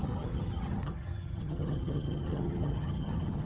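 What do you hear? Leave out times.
Pet ID tag engraving machine running, a loud, steady mechanical rumble.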